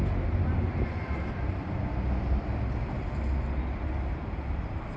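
City street ambience: a steady low rumble of road traffic, with faint distant voices.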